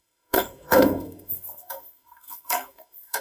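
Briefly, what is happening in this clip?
Irregular metallic clicks and knocks of a screwdriver and parts being handled as the fuel tank and carburetor assembly are worked loose from a small Briggs & Stratton engine.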